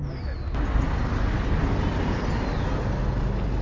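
A motor vehicle passing close by on the street: road and engine noise that swells suddenly about a second in and then holds steady, with a faint falling whistle.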